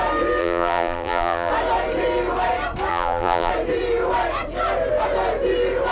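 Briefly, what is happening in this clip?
A crowd shouting and yelling together with many voices overlapping, loud enough that the recording is overloaded.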